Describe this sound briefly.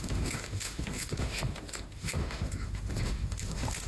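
A kitten chewing a crisp snack.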